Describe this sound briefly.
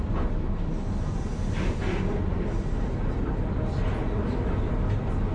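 Keihan 800 series commuter train heard from the driver's cab.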